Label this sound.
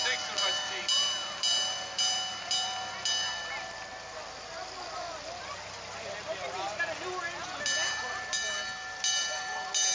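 bell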